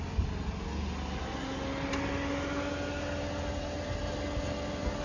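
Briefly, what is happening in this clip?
A motor vehicle's engine running steadily, with a low rumble and a held hum that drifts slightly in pitch.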